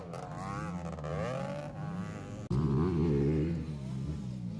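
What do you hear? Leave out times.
Motocross dirt bikes racing, their engines revving up and down over and over.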